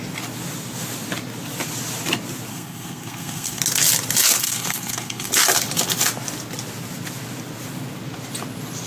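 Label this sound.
card pack wrapper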